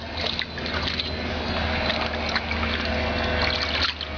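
Shallow water sloshing and splashing as a Catahoula leopard dog wades and paws about in a plastic kiddie pool, over a steady low rumble.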